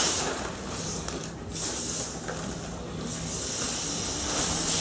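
Water running from a garden hose: a steady hiss, with a louder rush at the start.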